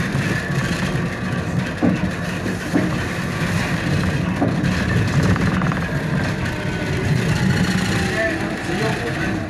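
Steady rumble inside a city bus as it drives along: drivetrain and road noise heard from the passenger cabin. Faint passenger voices come through now and then.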